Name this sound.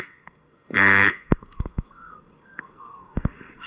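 duck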